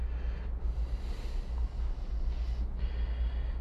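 A person's long, soft breath out over a steady low hum.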